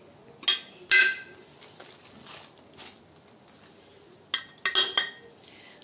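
Metal spoon clinking against a glass jar while thick tomato paste is spooned into it: two sharp clinks about half a second in, then a quick cluster of clinks around four and a half seconds in.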